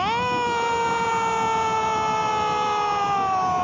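Football commentator's long goal cry: one shouted vowel held for nearly four seconds, sliding slowly down in pitch until it breaks off.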